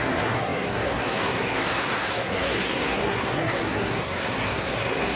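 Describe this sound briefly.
Car assembly line din: a steady mechanical rumble and hum of the conveyor line and plant machinery.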